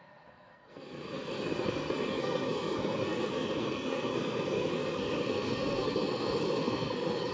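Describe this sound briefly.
LPG gas burner with a 45 mm nozzle running steadily as it fires a brick forge.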